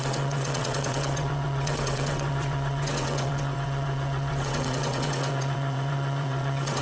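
Small brushed DC electric motor running steadily on jumper leads from a Power Probe III, giving an even hum with a fast, fine chatter over it.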